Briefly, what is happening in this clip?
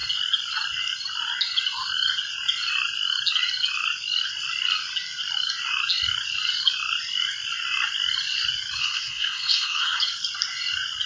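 A steady chorus of frogs croaking, many calls overlapping without a break.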